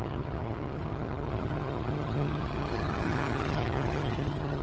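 Outdoor road noise with wind rumbling on the microphone, and a passing vehicle on the road swelling and fading about three seconds in.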